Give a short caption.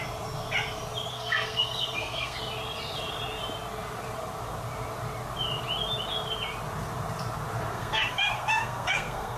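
Eurasian magpies giving harsh, rattling alarm chatter in several bursts, scolding a cat near their fledgling.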